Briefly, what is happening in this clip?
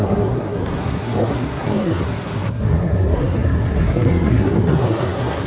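Strong blizzard wind blowing hard.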